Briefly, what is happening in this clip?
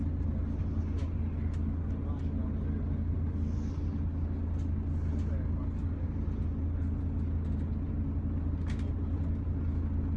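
Bus engine running with a loud, steady low drone, heard from inside the passenger cabin.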